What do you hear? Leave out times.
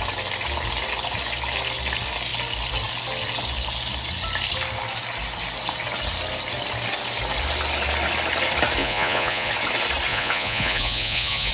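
Atlantic mackerel fillets frying in hot cooking oil in a shallow pan: a steady sizzle of bubbling, spattering oil.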